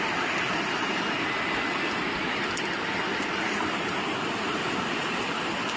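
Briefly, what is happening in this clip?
Steady rush of heavy rain and flowing floodwater, an even hiss that holds at one level.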